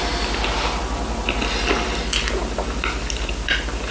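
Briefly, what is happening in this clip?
A man biting into and chewing a large bacon cheeseburger: scattered soft, wet mouth clicks and smacks, over a low steady hum.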